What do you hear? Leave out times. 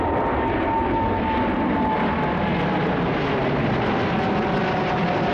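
Boeing 787 Dreamliner's GEnx turbofans at climb power as the jet climbs out after takeoff and passes overhead.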